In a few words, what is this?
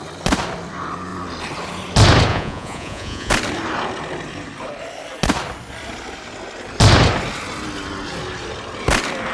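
gunshot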